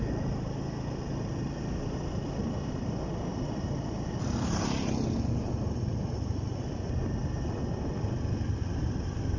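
Motorcycle engine running steadily while riding, with a low drone throughout and wind on the microphone; a brief loud rush of noise about halfway through.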